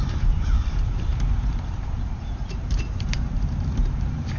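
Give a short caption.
Steady low rumble outdoors, with a few faint high bird chirps and scattered light clicks of hands handling the metal lamp head.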